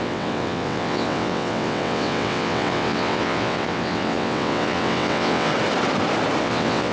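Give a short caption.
Small ocean waves breaking and washing up a sandy beach, a steady hiss of surf that swells several times.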